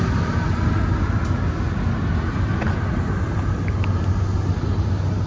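Steady city street ambience with road traffic running by, a constant low hum under an even wash of noise.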